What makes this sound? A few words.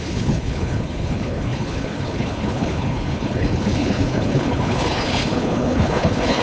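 electric train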